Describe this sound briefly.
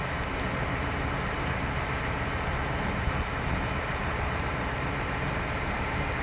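Steady diesel engine drone from a truck-mounted loader crane's truck, its engine driving the crane hydraulics while the crane lifts a load.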